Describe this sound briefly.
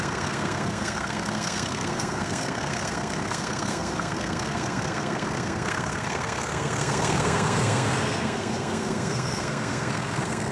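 English Electric 12CSVT V12 diesel of a Class 37 locomotive running under power, heard close from the cab side window.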